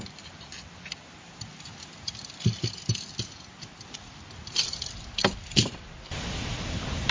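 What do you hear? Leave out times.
Small clicks, clinks and rattles of hooks and tackle being handled on a plastic kayak deck, with several sharp knocks against the hull.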